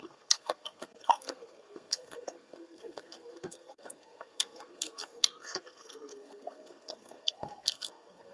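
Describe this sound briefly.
Close-miked eating: a man chewing and biting mouthfuls of rice, fish fry and prawn curry eaten by hand, with frequent irregular wet clicks and crunches.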